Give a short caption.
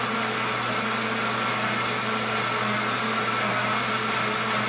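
Countertop blender motor running steadily, blending a creamy mix of used cooking oil and caustic soda solution for homemade soap.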